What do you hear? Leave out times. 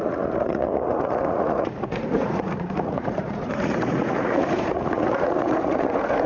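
Skateboard wheels rolling steadily over hard plaza paving, with a few sharp clacks of boards popping and landing.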